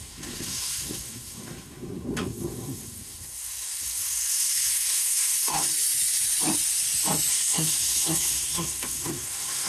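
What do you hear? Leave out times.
Small steam tank locomotive pulling away: a loud hiss of steam from its open cylinder drain cocks.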